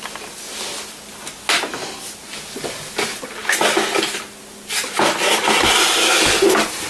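Small paint bottles clicking and clattering as they are handled and sorted through: a sharp click about one and a half seconds in, a few light knocks, then a couple of seconds of rattling near the end.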